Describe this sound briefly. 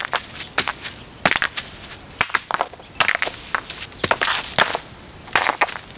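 Rocks being set down and knocked against one another while a stone fire-pit ring is built on dry leaf litter: a long series of irregular sharp knocks, with dry leaves and twigs crunching between them.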